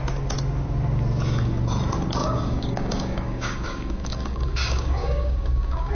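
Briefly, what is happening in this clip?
Typing on a computer keyboard: irregular, quick key clicks over a low steady hum.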